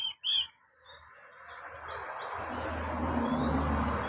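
Oriental magpie-robin giving two or three short, sharp whistled notes in the first second. A steady rushing noise then builds up and carries on, with faint high notes within it.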